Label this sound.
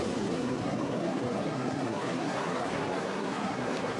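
ocean waves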